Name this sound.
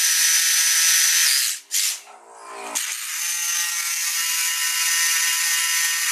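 hammer drill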